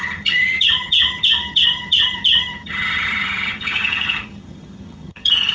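Waterslager Malinois canary singing: a run of about six sharp repeated notes, then a rolling trill, a brief pause and a new phrase near the end.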